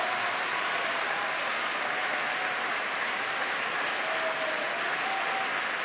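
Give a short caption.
A large theatre audience applauding, breaking out suddenly as the piano stops and holding steady and loud.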